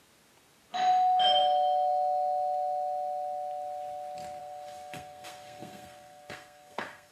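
Two-note ding-dong doorbell chime about half a second in, a higher note then a lower one, both ringing out slowly for several seconds. A few faint thuds of movement sound under the fading chime.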